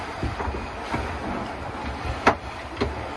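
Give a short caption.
Handling noises as cables are worked in at the battery inside a hull compartment.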